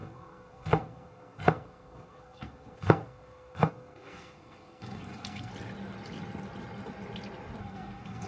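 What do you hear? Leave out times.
A kitchen knife chopping green herbs on a wooden cutting board.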